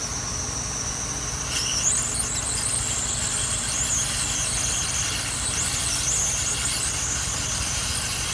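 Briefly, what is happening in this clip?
Hot air rework gun blowing steadily on a circuit board's IC to melt its solder, a low steady hum with high wavering squeals over it.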